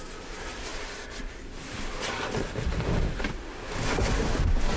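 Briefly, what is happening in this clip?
A portable cassette gas heater being lifted, set down and handled on a wooden table: scraping and rubbing of its metal body against the wood, with many irregular sharp clicks and knocks as its parts are worked.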